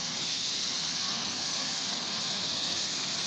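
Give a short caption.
Turbine helicopter running on the ground close by: a loud, steady rush of turbine and rotor noise.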